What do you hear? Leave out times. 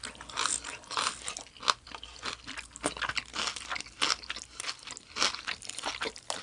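Person chewing spicy bibim-guksu mixed with young-radish kimchi and chive kimchi.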